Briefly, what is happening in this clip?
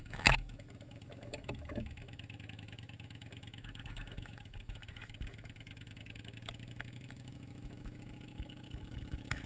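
Motorcycle engine idling steadily.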